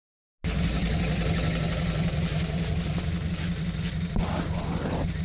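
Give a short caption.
Off-road 4x4's engine idling steadily, starting a moment in.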